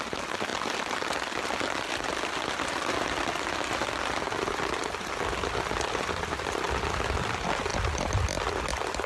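Steady rain pattering on a tarp overhead, a dense hiss of many small drop ticks. Near the end a low rumble comes up and a few sharper, louder taps stand out.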